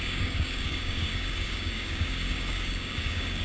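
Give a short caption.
A boat's outboard motor running steadily at trolling speed, with water rushing along the hull.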